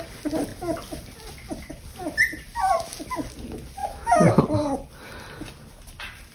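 Young F1b Goldendoodle puppies whimpering: a run of short, high whines and squeaks, with a longer, louder whine a little over four seconds in.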